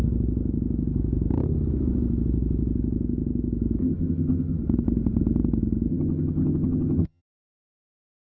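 Motorcycle engine running steadily at low speed, heard from the rider's position, with a run of faint rattling clicks in the last few seconds. The sound cuts off abruptly to complete silence about seven seconds in.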